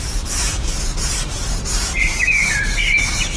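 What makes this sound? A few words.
bird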